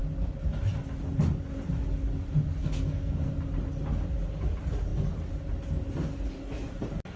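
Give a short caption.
Old-type passenger coach running on the rails, heard from inside: a steady low rumble and hum, with a few sharp knocks and rattles now and then.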